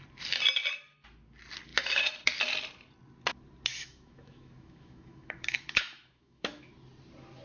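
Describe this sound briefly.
A stainless steel tumbler is set down on a countertop with clinks and knocks. Soda is poured into it with a faint hiss.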